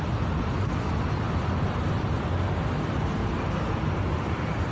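Steady low outdoor rumble of background noise, with no distinct events.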